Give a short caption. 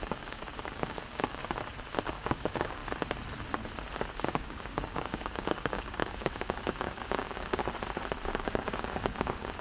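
Steady rain falling, with many separate drops striking close to the microphone.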